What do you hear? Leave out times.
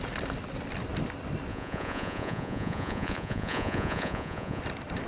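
Mountain bike ridden fast over a dirt trail: tyre rumble and wind buffeting the microphone, with frequent short rattles and knocks from the bike over bumps.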